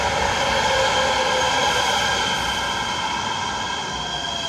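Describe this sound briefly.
Los Angeles Metro light-rail train of Kinki Sharyo P3010 cars running past the platform, its steel wheels giving a steady high squeal over the rolling rumble.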